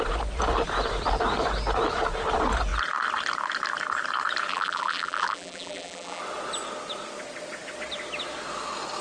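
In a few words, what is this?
spoon stirring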